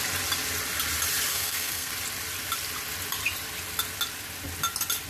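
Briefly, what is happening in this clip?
Sauce and a little water sizzling in hot oil in a frying pan with fried ginger, garlic and green chilli, stirred with a spoon.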